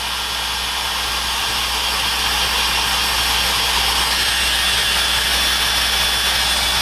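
Electric heat gun running steadily, blowing hot air onto a solder sleeve to shrink its tubing and melt the solder band over a shielded cable's drain. The rushing air grows slightly louder, and a faint whistling tone joins about halfway through.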